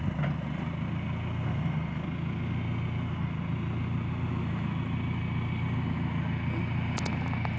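Tractor backhoe-loader engine running steadily at an even speed, with two sharp knocks near the end.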